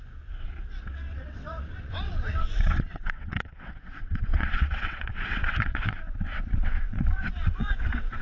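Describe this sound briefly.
Sport-fishing boat running hard astern, with heavy rushing and splashing water at the stern and wind on the microphone.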